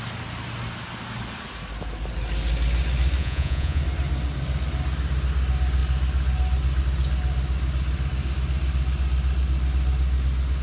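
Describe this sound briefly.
A diesel-hauled Queensland Rail long-distance passenger train passing close by.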